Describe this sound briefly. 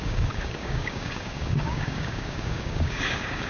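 Kayak paddle strokes.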